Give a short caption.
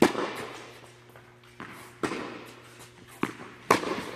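Tennis balls struck with rackets in a steady rally.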